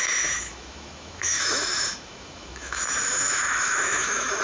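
A woman's mouth making slow, breathy slurping sounds through pursed lips, imitating a tortoise taking a long, slow drink: three slurps, the last one drawn out.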